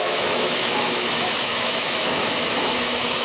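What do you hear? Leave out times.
A K-36 narrow-gauge steam locomotive hissing steam steadily while its chime whistle sounds several times: one short blast.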